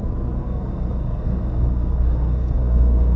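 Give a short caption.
Ford Fiesta ST on the move.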